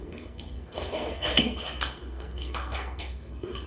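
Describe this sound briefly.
Eating sounds at a crab boil: crab shells cracking and snapping open, with chewing, heard as scattered sharp clicks and crackles.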